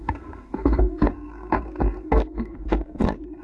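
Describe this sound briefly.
Mountain bike ridden fast down a rough dirt singletrack: dense, irregular rattling and knocking of the bike and camera mount over roots and rocks, over a steady low rumble of wind on the action camera's microphone.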